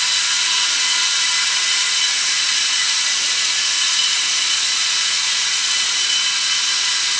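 Lego Technic electric motors and gear train whirring steadily with a high whine as the 50-wheel vehicle drives. The sound cuts off suddenly near the end.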